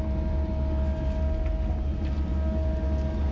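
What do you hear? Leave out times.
Caterpillar 307E2 mini excavator's diesel engine running under work, heard from inside the cab.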